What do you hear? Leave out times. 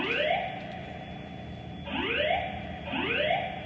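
Fire-alarm voice-evacuation system sounding its rising whoop tone between spoken messages, signalling everyone to evacuate the building.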